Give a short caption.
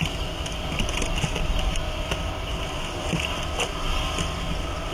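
Steady faint hiss with irregular light clicks and taps, about nine in all, as falcon chicks shuffle and flap on the stick nest and rock ledge.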